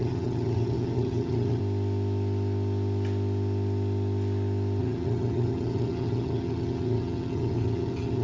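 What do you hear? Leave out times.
Steady electrical hum: a low tone with a stack of higher fixed tones above it, unchanging throughout, with a few faint clicks.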